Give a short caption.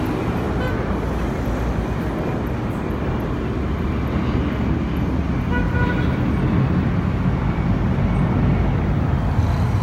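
Steady roar of an Airbus A320 airliner climbing overhead, mixed with street traffic.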